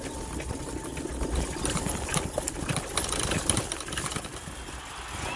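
Ride noise of a solar electric tricycle in motion: a steady low rumble with frequent small rattles and knocks from the frame, easing off near the end.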